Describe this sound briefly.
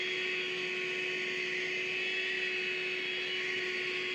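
Armor All 12-volt wet/dry car vacuum running steadily at one pitch as its nozzle is drawn over the car's floor carpet.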